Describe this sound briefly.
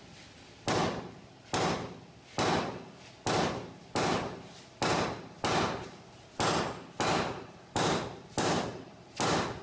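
Two sledgehammers striking hot steel on an anvil in turn.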